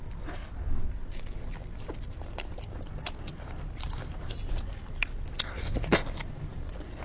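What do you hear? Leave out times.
Close-miked eating: biting and chewing fried momos dipped in curry, with many short crunchy clicks, played back at double speed.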